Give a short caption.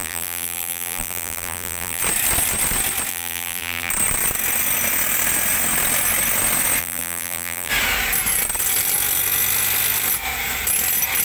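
Corded electric jackhammer hammering into rock, running in long stretches with a few brief pauses.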